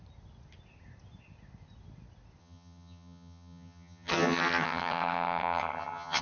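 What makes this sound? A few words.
rifle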